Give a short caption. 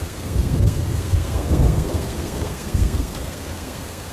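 Steady rain falling on garden plants and standing water.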